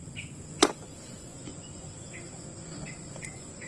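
Steady high-pitched chirring of crickets, with a single sharp click about a second in.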